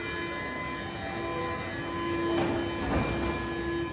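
Stockholm metro train, with a steady electrical whine of several even tones over a low rumble and a brief hissing rush about three seconds in.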